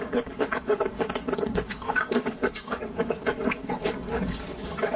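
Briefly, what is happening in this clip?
Close-miked mouth sounds of eating braised napa cabbage and glass noodles.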